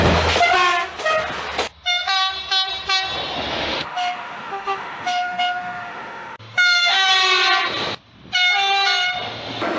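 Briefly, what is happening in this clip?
A rapid series of short French train horn blasts from several different trains, one after another, with the pitch stepping from blast to blast.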